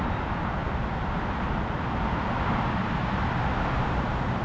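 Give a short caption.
Skateboard rolling, its wheels giving a steady rough rumble.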